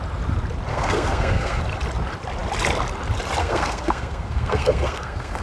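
Wind rumbling on the microphone over choppy seawater lapping and sloshing, with a few louder splashes.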